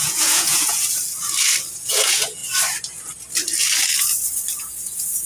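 Small hand trowel scooping and scattering dry rice hulls over garden soil: several short, irregular scraping, hissing bursts, the loudest about two seconds in.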